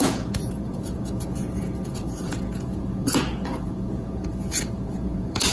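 Trading cards handled and moved through one at a time in a hand-held stack: three short sharp flicks of card stock spread apart, with quiet room tone between.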